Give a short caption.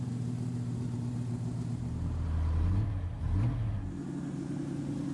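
The 427 cubic-inch big-block V8 of a Shelby American Ford GT40 accelerating.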